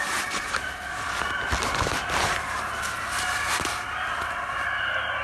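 A pack of beagles baying on a rabbit's trail, their drawn-out bawls overlapping. Several sharp snaps of twigs and dry leaves are close by in the first four seconds.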